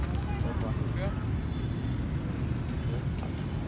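Steady low rumble of street traffic with motorbikes running and passing, and people talking in the background.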